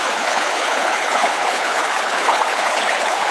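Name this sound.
stream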